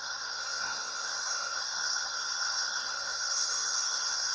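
Steady hiss of recording noise with a faint high whine running through it, without knocks or other events.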